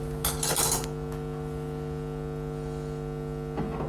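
Steady electrical hum made of several low, unchanging tones, with a couple of short noises in the first second.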